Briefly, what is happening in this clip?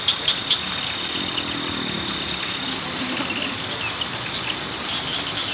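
Night insects chirping.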